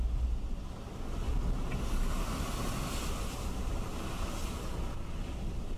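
Hurricane-force wind buffeting a camera microphone, heard as a deep rumbling pummel under a rushing hiss of wind and rain, with a stronger gust swelling about halfway through.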